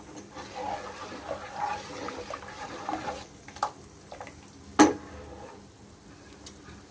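Metal ladle stirring and lifting thin mung dal payasam in a metal pot, the liquid sloshing, with a sharp clink of the ladle against the pot about five seconds in.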